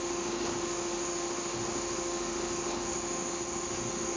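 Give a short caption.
Multihead computerized leather sewing machine stitching car-upholstery leather.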